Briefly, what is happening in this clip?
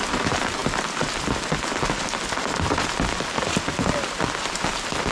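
Steady rain falling.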